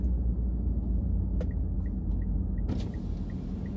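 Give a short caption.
Car engine hum and road rumble heard inside the cabin of a Mitsubishi Xpander while driving.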